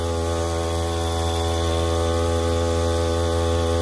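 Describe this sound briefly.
Backpack brush cutter's small engine running steadily at high speed.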